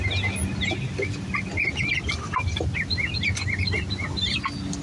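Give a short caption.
Young Barred Rock and Black Australorp chickens dust bathing, giving faint, quick high chirps and soft trills.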